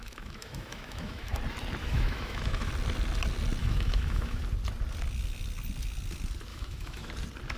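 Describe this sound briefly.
Wind buffeting the microphone over the low rumble and rattle of an e-mountain bike rolling over a dirt trail.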